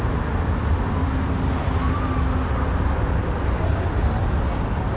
대한민국 서울특별시 서초구 올림픽대로 683 잠수교 - Han river, Jamsu Bridge
Han river, Jamsu Bridge, Bus Stop, Cars passing by
한강 잠수교, 버스정류장, 낮은 물소리, 버스